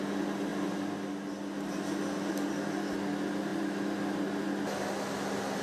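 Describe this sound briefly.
Steady low machine hum carrying two steady low tones.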